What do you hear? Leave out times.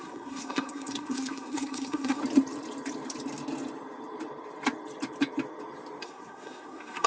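Dishes being washed by hand in a stainless steel sink: irregular clanks and clatters of metal pans and a tray, sponge scrubbing, and the tap running for stretches.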